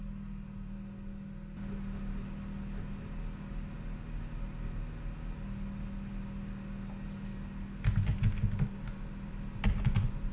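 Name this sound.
computer keyboard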